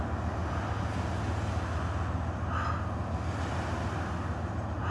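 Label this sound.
breathing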